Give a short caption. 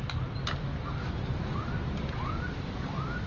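Street traffic rumbling steadily.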